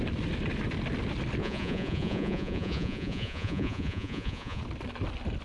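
Mountain bike rolling fast over a rough dirt trail: steady tyre rumble with wind buffeting the camera microphone, and small rattles and knocks from the bike over bumps.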